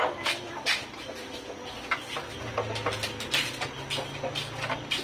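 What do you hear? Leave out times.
Metal clicks and clinks of tools and bolts on a motorcycle's front fork being fitted by hand, irregular and scattered.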